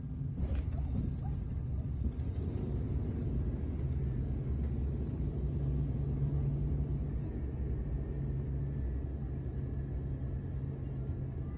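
Airliner cabin noise on the landing roll: engines and wheels rumbling loudly on the runway, with a thump about half a second in and the roar swelling a few seconds later.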